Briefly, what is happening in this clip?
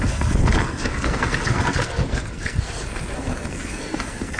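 Mountain bike riding down a dirt and dry-leaf singletrack.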